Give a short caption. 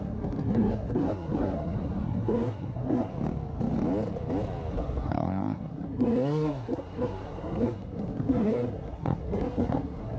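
KTM off-road motorcycle engine being ridden hard on a dirt trail, revving up and dropping back over and over in quick, short pulls, with rattling from the bike.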